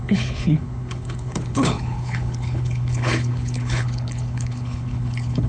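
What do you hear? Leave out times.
Pet raccoon chewing seedless grapes, with scattered small wet clicks and a few louder sharp knocks.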